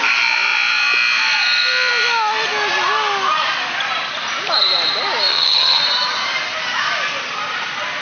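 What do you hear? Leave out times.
Indoor basketball game sounds.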